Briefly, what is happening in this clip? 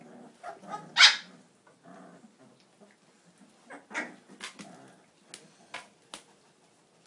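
Cane Corso mix puppies, about three weeks old, making short, high yips and whimpers.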